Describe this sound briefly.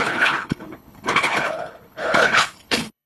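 A 29 mm Tech Deck fingerboard rolling and clattering on a hard desktop.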